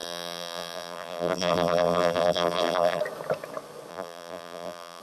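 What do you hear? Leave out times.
Scuba diver breathing through a regulator underwater.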